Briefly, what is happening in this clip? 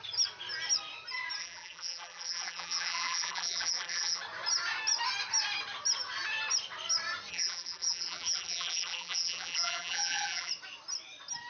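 Many caged birds calling at once: a din of chirps, whistles and glides, with clucking and crowing calls from fowl mixed in, over a fast, even, high-pitched chirping.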